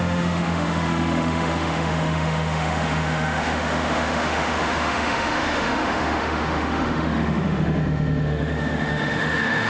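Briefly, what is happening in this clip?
A diesel multiple unit's engines.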